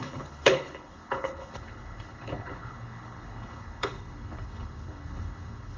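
A few sharp clacks from manual paper-crafting tools. The loudest comes about half a second in, from a corner-rounding cutter clipping the corner of a card notebook cover. Lighter knocks follow, then a sharp click from the lever handle of a paper punching machine about three and a half seconds in.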